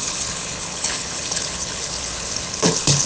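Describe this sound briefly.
Crinkle-cut fries deep-frying in hot oil, a steady sizzle.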